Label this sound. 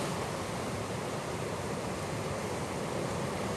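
ocean waves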